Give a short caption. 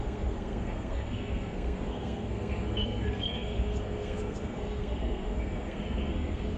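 Outdoor riverside ambience: scattered short bird chirps over a steady low rumble.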